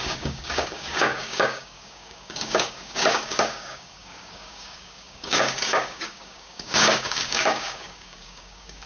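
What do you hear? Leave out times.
Kitchen knife cutting white cabbage on a wooden cutting board: a series of cuts with the blade striking the board, in short runs with pauses between.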